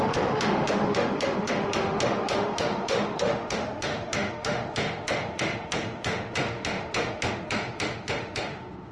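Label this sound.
hammer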